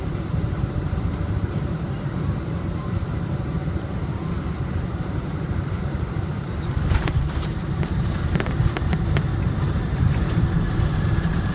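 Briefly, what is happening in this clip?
Cabin noise of a Boeing 747-400 on final approach: a steady low rumble of engines and rushing air.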